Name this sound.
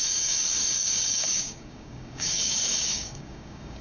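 toy motor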